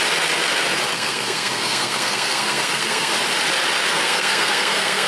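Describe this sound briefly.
Holder compact tractor's diesel engine running under load while its front snow blower throws snow, the rushing noise swelling and easing several times.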